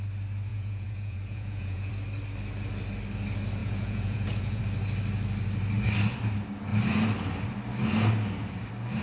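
1966 Ford Thunderbird's 390 V8 idling with a steady low hum, then revved in a few short blips about a second apart in the second half.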